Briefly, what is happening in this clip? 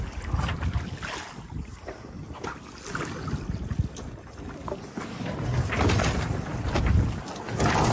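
The sails and rigging of an ocean-racing sailboat shaking and slatting as a swell rocks the boat in a windless calm.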